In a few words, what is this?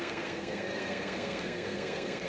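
snowmobile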